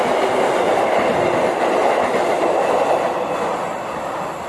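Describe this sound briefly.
Diesel-hauled passenger train passing straight through a station without stopping.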